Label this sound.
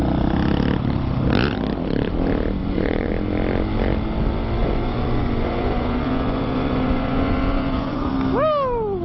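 motorcycle engine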